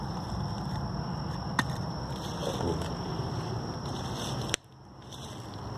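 Footsteps through leaf litter and undergrowth over a steady background noise, with two sharp clicks, one about one and a half seconds in and one about four and a half seconds in, the second followed by a brief dip in level.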